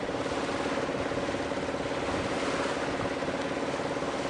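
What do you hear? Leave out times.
Water rushing and splashing along a sailboat's hull, with wind buffeting the microphone and a faint steady hum underneath.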